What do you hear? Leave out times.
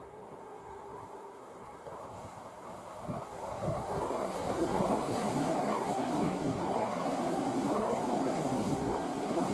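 Southern Class 377 Electrostar electric multiple unit passing through at speed without stopping.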